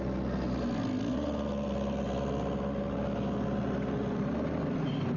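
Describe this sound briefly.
GT race car engines running at low speed as the cars roll past close by, several engines' notes overlapping. The pitch steps a couple of times as a car's revs change.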